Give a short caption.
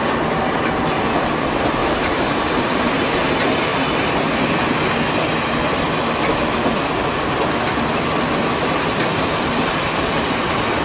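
A locomotive-hauled passenger train moving slowly along a platform, its coach wheels rolling and clicking over the rail joints, with a little wheel squeal.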